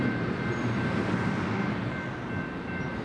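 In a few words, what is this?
train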